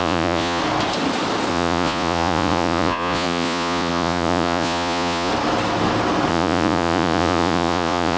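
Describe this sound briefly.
Two-wave W-beam guardrail roll forming machine running, with steel strip feeding through its roller stations.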